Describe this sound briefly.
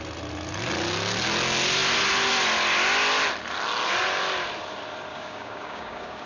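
Drag-racing cars' engines revving hard and pulling away one after another, pitch climbing and falling with each run, with loud tire noise from spinning wheels during burnouts. The sound breaks off abruptly and jumps to another car several times.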